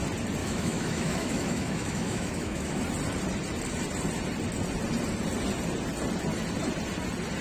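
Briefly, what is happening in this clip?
Steady running noise of a passenger train heard from aboard: wheels rumbling on the rails, with wind rushing past the microphone.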